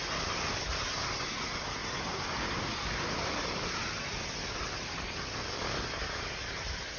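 Steady rush of ocean surf breaking on the beach, with wind buffeting the phone's microphone.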